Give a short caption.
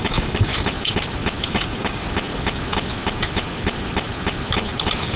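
Computer keyboard typing.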